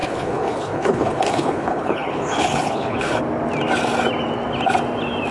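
Cord being pulled out of a spring-loaded retractable clothesline reel, with soft rubbing and a few light clicks.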